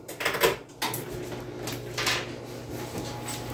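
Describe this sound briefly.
Irregular knocks and metallic clanks as a stainless-steel chicken plucker drum is handled and pulled free of its cardboard and foam packing, over a steady low hum.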